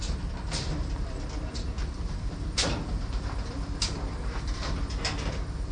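Heavy machine engine running with a steady low rumble, with four or five sharp knocks spread through it.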